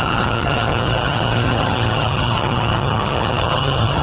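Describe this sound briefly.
CNG-fuelled New Flyer C40LF transit bus with a John Deere 6041H engine, running steadily at idle.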